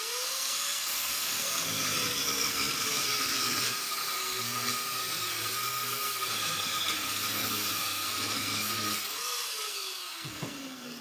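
Angle grinder switched on and spinning up, then grinding through the welds on a transformer's laminated steel core clamped in a vise. About nine and a half seconds in it is switched off and winds down with a falling whine.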